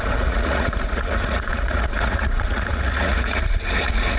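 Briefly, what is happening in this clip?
Go-kart engine running while the kart laps, heard from a camera on its front plastic fairing, with a heavy, steady low rumble of vibration and wind.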